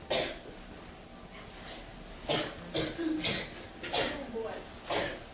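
A person coughing repeatedly: about six short coughs, two of them in a quick pair near the middle. They are acted coughs from a patient with a cough.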